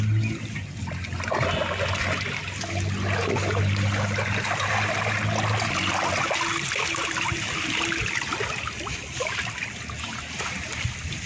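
Shallow water sloshing and splashing as a bamboo-framed push net is shoved through it and lifted, with small drips and trickles, while a low steady hum runs in the background for roughly the first half.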